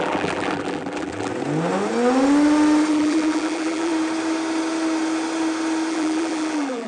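Vitamix high-performance blender blending a thick cashew cream smooth. It starts with a rough churning of the contents, then rises in pitch to a steady high speed about one and a half to two and a half seconds in, and spins down near the end.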